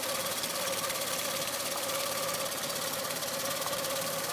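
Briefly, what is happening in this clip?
YAMABISI F15 four-stroke outboard motor, cowling off and lower unit in a water test barrel, running steadily at an even speed with a constant hum and no change in revs.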